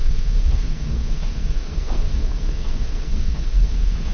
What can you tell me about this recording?
Soundscapes > Indoors
OM-08 vs EM272 indoor - EM272 version
Indoor mic comparison : Rycote OM-08 vs Clippy EM272 – EM272 version. For my friend Nico and all of you who might be interested, here is a microphone comparison between Rycote OM-08 and Micbooster Clippy EM272. This is the EM272 version, recorded in a quiet bedroom of a modern flat, with double glazing windows, while kids were running upstairs,. The pulse noise is a Maneki Neko (Japanese cat doll moving its arms, symbolizing good fortune in several Asian cultures). Mics were placed about 36cm apart. Recorded with zoom H5Studio at its full gain.
Clippy, EM272, bedroom, Indoor, comparison